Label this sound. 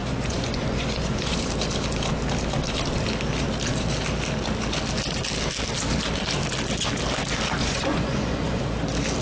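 knife carving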